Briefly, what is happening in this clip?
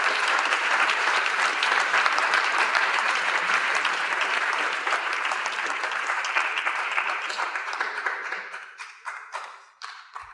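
Audience applauding.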